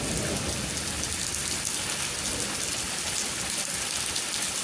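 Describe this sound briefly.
Steady rain falling.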